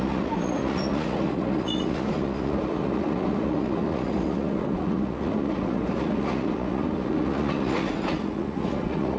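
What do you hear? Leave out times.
Electric suburban train running along the line, heard from inside: a steady rumble of wheels on rail with clickety-clack over the rail joints and short spells of clatter a few times.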